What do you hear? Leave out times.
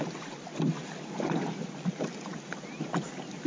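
Small waves lapping and slapping irregularly against the side of a boat's hull.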